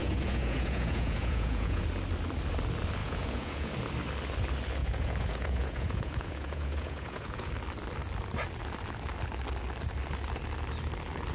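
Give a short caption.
Steady rain falling on a wet street and pavement.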